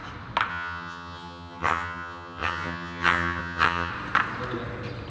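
Footsteps in spiked shoes on a wet epoxy floor coating: a sharp smack with each step, about one every half second to second.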